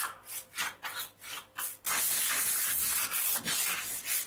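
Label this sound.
rubbing on wood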